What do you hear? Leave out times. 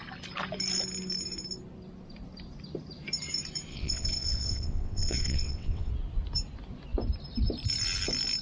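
Light metallic clinks and scattered knocks of gear being handled in a canoe, with a few dull thuds.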